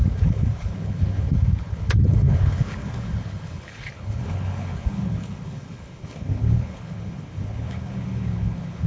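A four-wheel-drive's engine running at low revs as it is manoeuvred through the bush, with a few short knocks, the loudest about two and a half seconds in.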